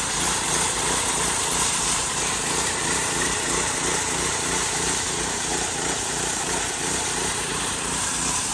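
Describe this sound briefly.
Walk-behind power trowel's small gasoline engine running steadily while its rotating blades float fresh concrete.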